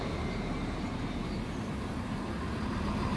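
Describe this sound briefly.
Alstom Coradia LINT diesel multiple unit (DB class 648) pulling into a station.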